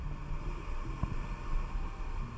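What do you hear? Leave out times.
Sea surf churning against the rocks and a steady rush of wind on the microphone.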